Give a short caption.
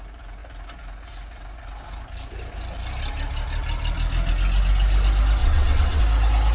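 Heavy diesel engine of earthmoving equipment working under load.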